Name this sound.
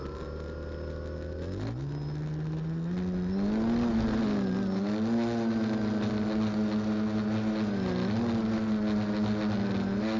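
drone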